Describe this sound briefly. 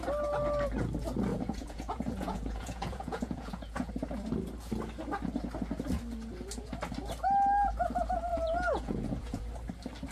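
Chickens calling.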